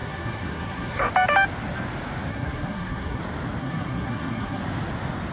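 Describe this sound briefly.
Steady rushing noise of water and wind on the microphone.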